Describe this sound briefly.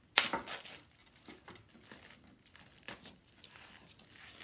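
Clear plastic wrap crinkling as it is peeled and pulled off a packaged board.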